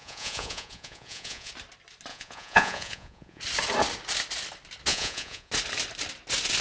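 Aluminium foil crinkling and rustling in irregular bursts as it is pressed and crimped over a dish, with a single sharp knock about two and a half seconds in.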